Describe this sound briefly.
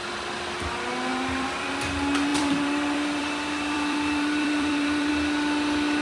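Several robot vacuum cleaners running at once.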